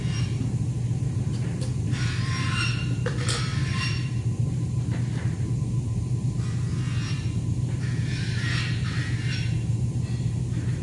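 Aluminium window-frame profiles being handled and worked on a bench: intermittent scraping and rattling in several bouts, with one sharp metal knock about three seconds in. A steady low hum runs underneath.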